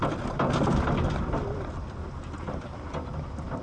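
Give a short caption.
Clicks and a crackling rustle from electrical wires being handled and trimmed with pliers.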